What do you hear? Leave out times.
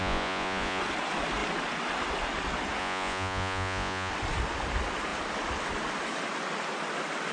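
Fast, shallow mountain stream rushing over rocks and riffles.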